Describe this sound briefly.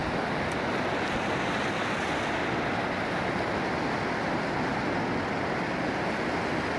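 Floodwater of the swollen Biała Tarnowska river rushing steadily, a loud unbroken wash of water.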